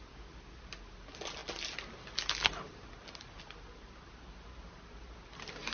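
Plastic sandwich wrapper crinkling in short bursts as the packaged sandwich is picked up and handled, about one and a half seconds in and again near the end.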